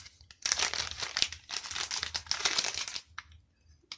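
Clear plastic zip-lock bag crinkling in bursts for about three seconds as it is opened and a charger cord pulled out of it, followed by a couple of light clicks near the end.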